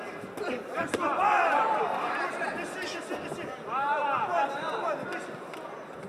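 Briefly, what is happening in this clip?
Voices of cornermen and spectators shouting during a kickboxing bout.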